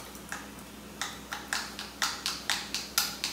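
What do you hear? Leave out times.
A salt shaker being shaken over the dough makes a run of short sharp taps.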